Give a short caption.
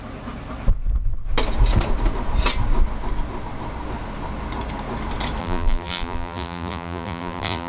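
Stainless-steel plates of a SOTO Mini Hexa folding fire stand clinking and rattling as they are fitted together by hand.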